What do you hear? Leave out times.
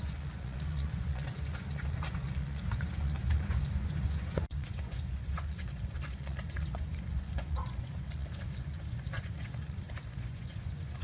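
Fish frying in hot oil in a wok, with a steady sizzle and scattered crackling pops over a low rumble.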